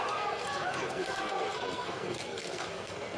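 Spectators' chatter: several voices talking at once in a crowd, with a few short sharp clicks in the second half.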